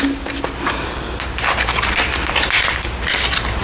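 Foil pouch of Blue Star luminol tablets crinkling and crackling in gloved hands as it is worked at to tear it open, a run of irregular sharp crinkles. The pouch is hard to open.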